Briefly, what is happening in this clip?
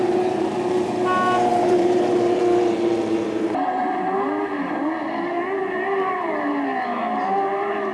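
Several dirt-track Sportsman race car engines running at speed as the cars go past, many engine pitches rising and falling over one another.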